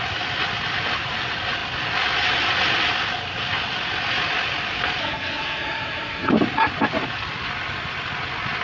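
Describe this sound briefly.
Water spinach frying in oil in a steel wok: a steady sizzle.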